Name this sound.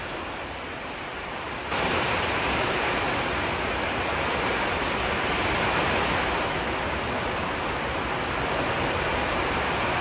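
background noise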